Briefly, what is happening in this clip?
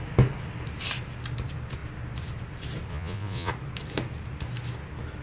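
A square of origami paper being folded and creased by hand: soft rustling and scraping as fingers press and run along the folds, with a few sharp taps.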